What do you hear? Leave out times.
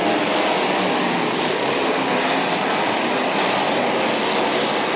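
Several dirt-track super trucks' engines racing around the oval at full throttle, loud and continuous, their pitch rising slowly as they accelerate.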